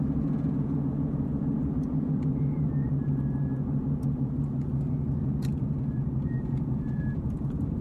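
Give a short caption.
Steady engine and road noise of a Honda minivan driving along, heard from inside the cabin as an even low drone.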